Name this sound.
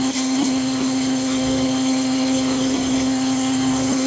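blower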